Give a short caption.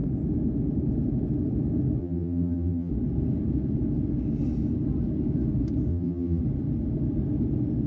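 Steady cabin noise of a Boeing 737-900ER climbing after takeoff: a deep, even rumble from its CFM56-7B engines and the airflow, heard inside the cabin from a window seat by the wing.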